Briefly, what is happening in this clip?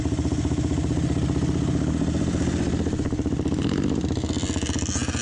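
Can-Am DS 450 sport quad's single-cylinder four-stroke engine running as it is ridden, its pitch rising and falling with the throttle.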